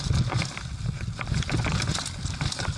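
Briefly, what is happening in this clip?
Mountain bike riding fast down a dry dirt trail: a steady rumble of wind and trail on the microphone, tyres crunching over dirt and dry leaves, and frequent rattling clicks and knocks from the bike over bumps.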